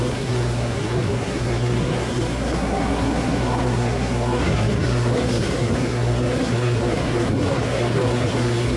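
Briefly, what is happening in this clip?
Busy market ambience: indistinct chatter of vendors and shoppers over a steady low hum.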